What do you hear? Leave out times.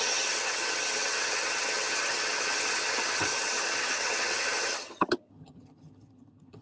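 Crinkling and clicking of thin plastic being handled.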